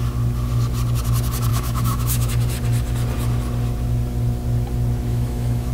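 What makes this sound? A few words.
paintbrush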